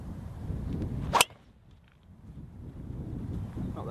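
A driver striking a golf ball off the tee: one sharp crack about one and a half seconds in, the loudest sound, over low wind rumble on the microphone.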